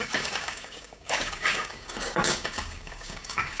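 Scattered clicks and light knocks of small plastic plug adapters being handled and pulled out of a cardboard holder, with a few louder clicks spread through.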